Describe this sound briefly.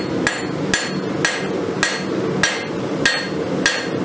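Hand hammer striking a red-hot farrier's rasp on an anvil as the blade is forged.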